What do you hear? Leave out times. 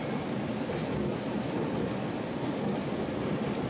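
Steady rumble of a GO Transit commuter train running along the track, heard from inside the coach.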